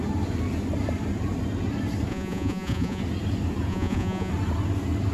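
Steady low hum and rumble of supermarket ambience beside a refrigerated display case.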